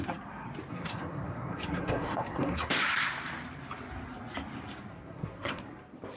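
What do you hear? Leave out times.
Rifle shots on a range.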